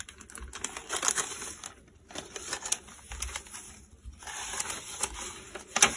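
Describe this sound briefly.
Paper rustling as the coffee-dyed pages of a handmade junk journal are turned and its cards and tags handled, in repeated swishes with short pauses between them.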